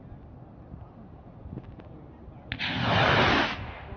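Hand-made skyrocket launching: a sharp pop about three seconds in, then a loud rushing hiss for about a second as it lifts off, cutting off suddenly.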